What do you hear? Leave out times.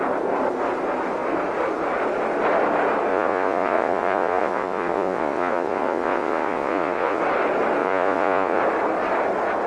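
Jet aircraft engines.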